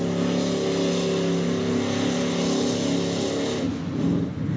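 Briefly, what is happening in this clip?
Mud bog truck engines revving hard at high revs, the pitch dipping and climbing again a few times as the trucks power through the mud pit.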